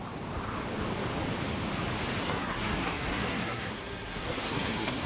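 Rough open sea: waves surging and breaking in a steady rushing that swells after the start and dips briefly about four seconds in.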